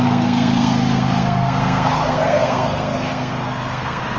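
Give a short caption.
A motor vehicle driving past.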